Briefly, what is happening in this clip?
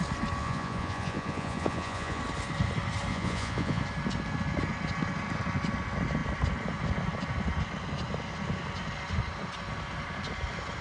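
A herd of Thoroughbred horses galloping over dry dirt: a continuous, irregular patter of many hoofbeats.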